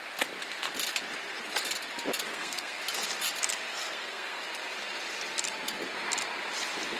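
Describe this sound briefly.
Scattered sharp metallic clicks and knocks over the steady sound of a stationary NS DM '90 diesel multiple unit.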